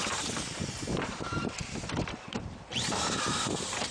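Cordless drill driving screws through the hold-down clips of standing seam metal roof panels. The motor runs and stops about two and a half seconds in, then whines up again for a second run about three seconds in.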